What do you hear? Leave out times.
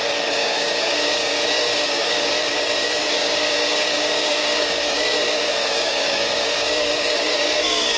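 775 DC motor driving a 3D-printed external gear pump that is pumping thick motor oil, giving a steady motor whine.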